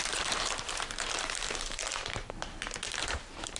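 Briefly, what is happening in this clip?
Anti-static plastic bag crinkling as a motherboard is pulled out of it and handled.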